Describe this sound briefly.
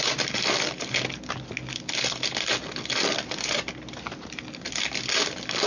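Foil wrappers of 2023 Panini Prizm football hobby packs crinkling and tearing as they are ripped open and handled, in uneven crackling bursts with short pauses.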